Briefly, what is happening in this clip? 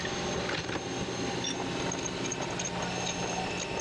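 Steady hum of running shop machinery, with scattered metallic clinks and taps as bolts and a hex key are handled on the steel table of a horizontal mill.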